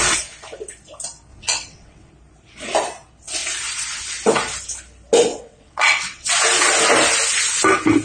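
Kitchen handling of an aluminium pressure cooker: scattered knocks and water running for a couple of seconds, then a cluster of metal clanks near the end as the cooker's lid is set on and closed.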